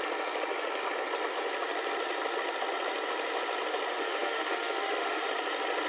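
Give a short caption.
Massey Ferguson tractor's diesel engine running steadily as the tractor pulls through a flooded paddy field on a steel cage wheel, growing louder as it comes closer.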